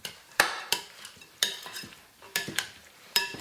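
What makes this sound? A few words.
spoon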